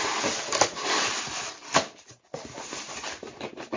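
A cardboard box being opened by hand: the cardboard rustles and scrapes as the flaps are pulled open, with two sharp snaps in the first two seconds, then quieter handling.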